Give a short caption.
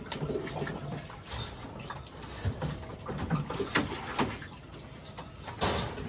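Pigeons cooing, with water sloshing and a few sharp knocks as pigeon drinkers are handled in plastic buckets of water.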